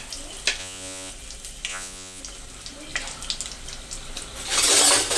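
Whole spices frying in hot oil in an aluminium pressure cooker: a faint sizzle with scattered small pops and crackles, and a louder rush of noise lasting about half a second near the end.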